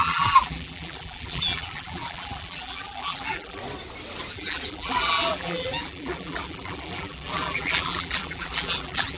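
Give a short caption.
Mixed waterfowl calling over one another: repeated goose-like honks and duck quacks, many short calls in quick succession.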